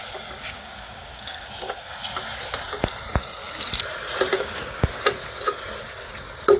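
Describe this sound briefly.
Rice balls sizzling as they deep-fry in hot oil in an aluminium saucepan.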